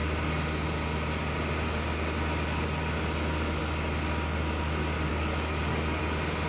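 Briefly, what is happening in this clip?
Cabin noise of a light single-engine propeller airplane in flight: the engine and propeller make a loud, steady drone with a strong low hum.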